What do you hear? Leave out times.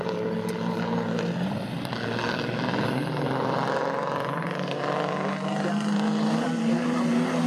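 Six-cylinder speedway sedans racing on a dirt oval, their engines running hard.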